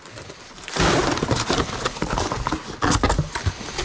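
Cardboard box being handled: a thump about a second in, then scraping and rustling of cardboard with sharp knocks around three seconds in as its flaps are opened and the contents shift.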